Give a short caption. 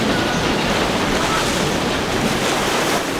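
Rushing, hissing water from a fast powerboat's wake and spray, with no clear engine note.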